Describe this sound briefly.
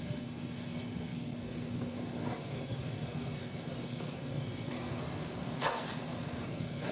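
Kitchen noise.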